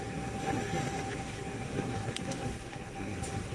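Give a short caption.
Steady low rumble and hum inside a TTC Line 1 subway car standing at a station, with a few faint clicks.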